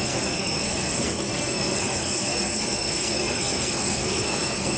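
Jet aircraft engines running, a loud, unbroken noise with a few even high-pitched whines on top.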